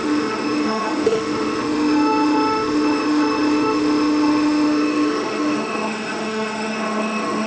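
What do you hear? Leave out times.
Electric meat grinder running steadily while grinding garlic cloves, its motor giving a steady hum.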